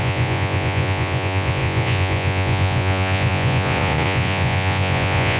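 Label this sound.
motorcycle engine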